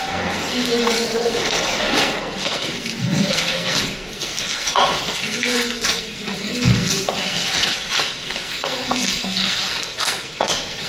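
Hands mixing and kneading a soft mash of boiled potato and shredded chicken in a bowl: wet squishing and mushing with irregular small clicks and knocks.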